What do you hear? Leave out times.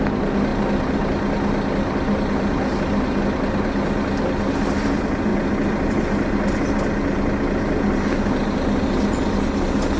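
Mercedes-Benz Citaro Facelift city bus engine idling steadily while stationary.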